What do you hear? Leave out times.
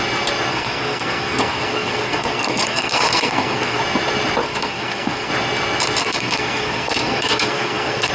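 Light clicks and rustles of hands working on a plastic instrument cluster and its test wires, coming in small scattered clusters.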